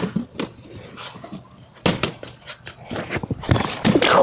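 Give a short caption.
Several sharp knocks and clatters of a partly filled plastic water bottle being flipped and landing on a concrete sidewalk.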